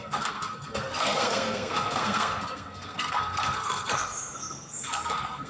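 Hill myna at close range making harsh, scratchy rasping sounds, followed by a thin high whistle about three and a half seconds in.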